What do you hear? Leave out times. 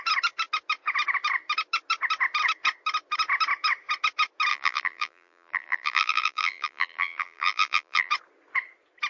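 Common moorhen calling.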